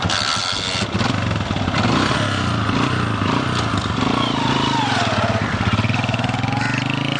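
Small four-stroke Honda motorcycle being kick-started: a few clanks of the kick lever, then the single-cylinder engine catches about a second in and runs steadily.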